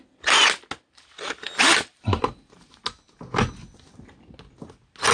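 Cordless impact wrench on the centre nut of a scooter's CVT front drive pulley, run in about six short bursts with pauses between them.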